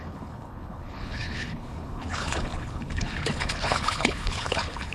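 Water splashing at the surface right beside a kayak as a hooked fish thrashes while being landed by hand. The splashing starts about two seconds in and is irregular and choppy.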